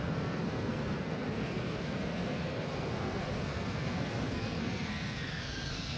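AV-8B Harrier II's Pegasus vectored-thrust turbofan running loud and steady through a vertical landing. In the last two seconds, a falling whine joins it as the engine spools down at touchdown.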